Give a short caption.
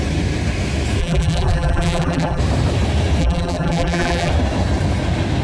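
Freight cars of a mixed freight train rolling past, their wheels making a loud, steady rumble on the rails.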